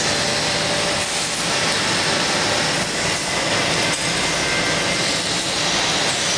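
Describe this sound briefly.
Steady whirring hiss of running machinery, with faint steady whines over it and three brief dips in the noise.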